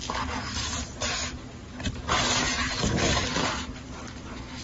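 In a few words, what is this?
book pages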